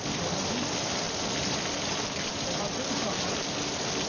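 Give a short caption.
Heavy rain falling on stone steps and paving, a steady, dense hiss of drops with no break.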